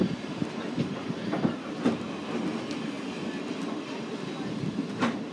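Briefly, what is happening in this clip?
Steady rumble of a passenger train car rolling along the track, with the wheels clacking sharply over rail joints a few times.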